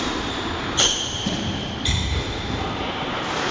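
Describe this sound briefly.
Squash rally.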